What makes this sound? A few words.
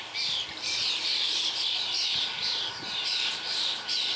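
bird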